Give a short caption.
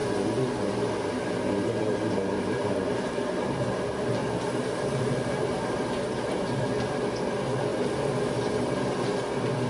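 A steady mechanical hum and rumble carrying a few constant tones, with no breaks or sudden events.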